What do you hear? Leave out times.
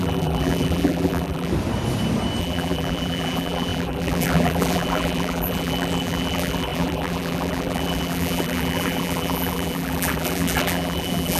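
Hong Kong double-decker electric tram running along the street, heard from its upper deck: a steady rumble and rattle of the car.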